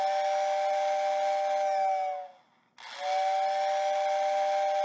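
Lionel postwar 6020W whistle tender's motor-driven whistle blowing a steady two-note chord with an airy hiss, in two blasts with a short break about two and a half seconds in. The whistle motor, freshly cleaned, re-soldered and tuned, is working as intended with the tender's shell back on.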